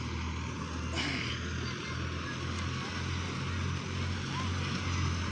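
Wheat thresher running steadily in the field, a continuous low mechanical drone with the rush of the machine working through the crop.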